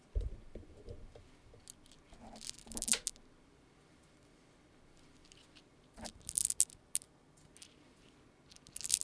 Sound effects > Human sounds and actions
Dropping handful of seeds / pills / beads into palm and onto table top- picking up
Gathering pills or seeds into the palm, dropping them onto a table, and gathering them back together.